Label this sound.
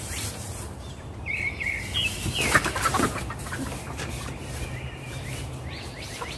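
birds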